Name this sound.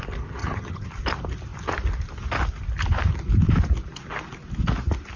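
footsteps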